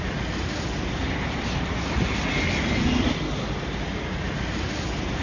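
Steady street noise with a low traffic rumble.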